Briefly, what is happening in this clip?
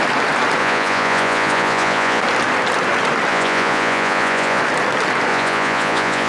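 Large audience applauding steadily: dense, unbroken clapping that neither swells nor fades.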